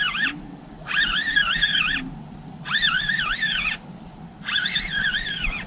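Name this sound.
fishing reel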